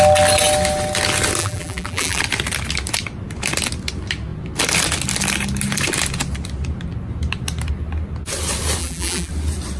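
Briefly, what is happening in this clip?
Unpacking noises: cardboard and plastic wrap rustling, with scattered knocks and taps from handling.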